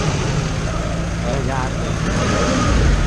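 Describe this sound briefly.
Open-top safari jeep's engine running with a steady low hum, under an even rush of wind and tyre noise, with faint voices in the background.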